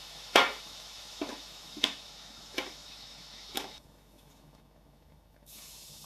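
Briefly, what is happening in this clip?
Hot oil sizzling and bubbling as potato sticks deep-fry in a pan.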